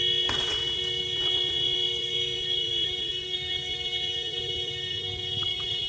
Soundscapes > Urban
Car fire burning tires explosion horn
Sound of a car on fire at night : intense crackling flames, tires bursting one by one, and a continuous car horn that stops due to heat. Recorded from my apartment, at the window, with a smartphone microphone (Samsung Galaxy S22), across the street (I called the firemen immediately, just to be safe). Note : Audio comes from a video sped up x2, resulting in faster and slightly higher-pitched sounds.